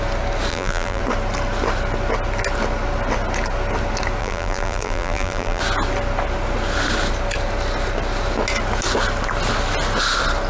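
Close-up mouth sounds of someone chewing a forkful of mixed vegetables: soft wet chews and lip smacks with scattered small clicks, over a faint steady hum.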